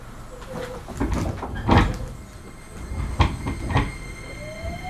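Inside a Keio 8000 series electric train, the sliding doors shut with a loud thud about two seconds in, followed by a couple of sharper knocks. Near the end the Hitachi SiC inverter's whine starts to rise as the train begins to move off.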